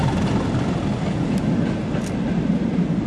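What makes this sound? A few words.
diesel locomotive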